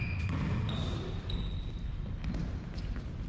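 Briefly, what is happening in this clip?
Basketball being dribbled and bounced on an indoor court.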